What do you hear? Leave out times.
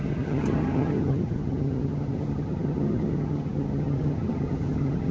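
Audi R8 V10 engine running hard under acceleration on a race track straight, with tyre and wind noise.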